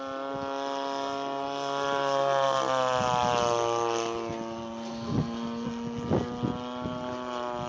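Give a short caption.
Gasoline-engined RC model airplane flying overhead, its engine and propeller running steadily.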